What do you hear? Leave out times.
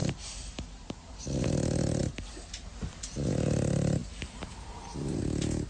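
French bulldog snoring in a steady rhythm.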